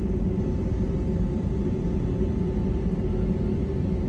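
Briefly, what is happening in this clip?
Airbus A320neo's geared turbofan engines running at climb power, heard inside the cabin beside the wing: a steady rumble with a few steady hum tones through it.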